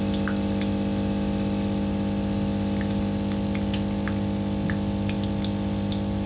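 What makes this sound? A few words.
coffee machine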